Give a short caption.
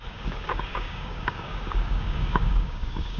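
Sea water washing and splashing, with wind buffeting the microphone.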